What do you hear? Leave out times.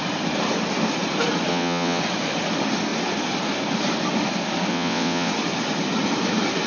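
Freight train of hopper wagons passing at speed.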